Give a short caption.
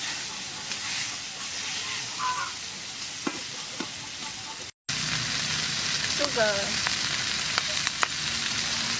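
Sliced pig ears sizzling in hot soybean oil in a metal wok, stirred and scraped with a wooden spatula.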